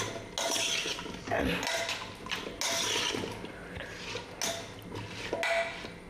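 A steel spoon stirring chunks of raw tender jackfruit in a little water inside a pressure cooker pot, in repeated irregular strokes of scraping and clinking against the pot.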